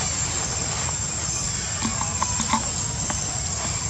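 Outdoor ambience: a steady low rumble and a constant thin high-pitched drone, with a few small clicks and several short faint calls about two to three seconds in.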